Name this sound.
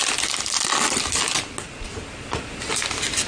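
foil wrapper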